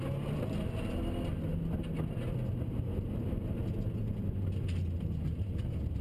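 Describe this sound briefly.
Rally car's engine heard from inside the cabin, pulling with the revs rising and falling while gravel crackles and clatters under the car.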